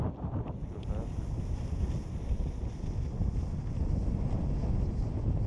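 Loud, steady wind noise: rushing air buffeting an action-camera microphone as it moves down a ski run.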